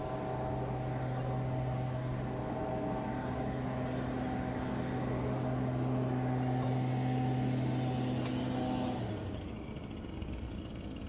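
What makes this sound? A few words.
tow truck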